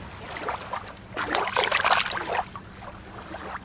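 Shallow water splashing and trickling, loudest and most broken from about a second and a half to two and a half seconds in.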